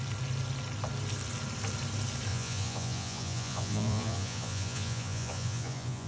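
Sliced onions and vegetable pieces sizzling in hot oil in a wok while a wooden spatula stirs them, with a few light clicks of the spatula against the pan over a steady low hum.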